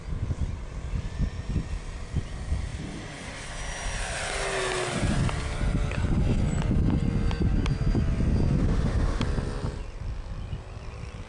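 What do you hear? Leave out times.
Electric motor and propeller of a radio-controlled model airplane whining in flight, its pitch sliding as the plane passes by. Stretches of low wind rumble on the microphone come and go.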